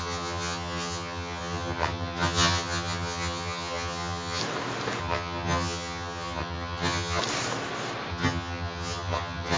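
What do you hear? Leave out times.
A household steam iron pressed and slid over crinkled brown kraft packing paper, ironing wax into it: the paper rustles and crackles under the iron.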